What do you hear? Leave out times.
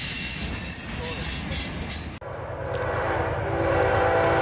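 A freight train of hopper cars rolling past.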